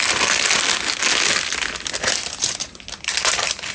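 Thin plastic zip-lock baggie crinkling as it is pulled open and handled, with a few sharper clicks near the end.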